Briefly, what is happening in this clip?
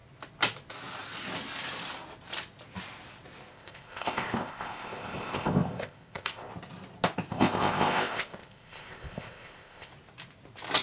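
Box cutter slicing through packing tape on a large corrugated cardboard box, with short tearing rasps of tape and cardboard mixed with many sharp clicks and knocks as the box is handled.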